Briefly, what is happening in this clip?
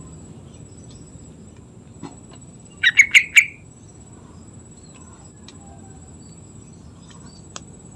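Yellow-vented bulbul singing.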